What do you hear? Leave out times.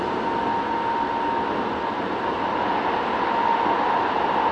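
Kobe City Subway 1000 series train with a Hitachi GTO inverter running at speed between stations, heard from on board.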